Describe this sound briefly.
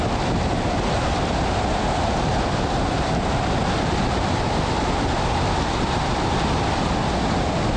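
A car driving on a gravel road, heard from on board: a steady rumble of tyres on gravel and road noise, with the engine note rising and falling gently.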